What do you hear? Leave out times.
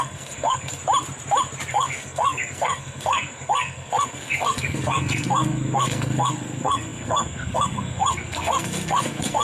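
White-breasted waterhen call, played as a lure.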